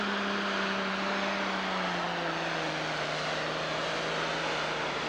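Pro Stock pulling tractor's turbocharged diesel engine running hard at full throttle under load. Its pitch drops a little about two seconds in.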